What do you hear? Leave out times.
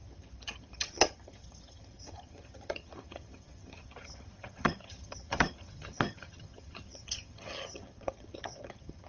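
Close-up eating sounds of a person chewing a mouthful of rice and curry eaten by hand: wet chewing, lip smacks and many short sharp clicks.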